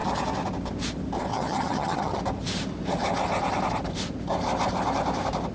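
Felt-tip marker scribbling on paper, colouring in small circles. It comes in four faint spells of about a second each, with short pauses between them.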